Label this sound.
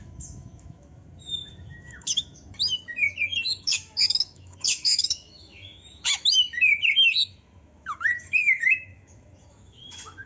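magpie-robin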